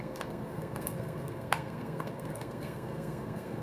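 A few short crinkles and clicks of a gold foil pouch being handled and its sticky seal peeled open, the sharpest a little under halfway through, over a steady low room hum.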